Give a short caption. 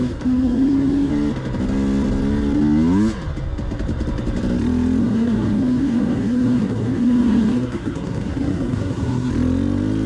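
2019 KTM 250 XC-W TPI two-stroke dirt bike engine under a rider's throttle, its pitch holding, dropping and climbing again as it is ridden.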